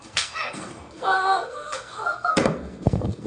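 Handling noise of a phone being grabbed and moved: scattered knocks and scrapes, the loudest a quick cluster of sharp hits about two and a half seconds in.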